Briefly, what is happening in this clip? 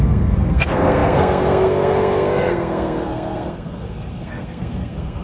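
Car engines and road noise at highway speed, heard from inside a car.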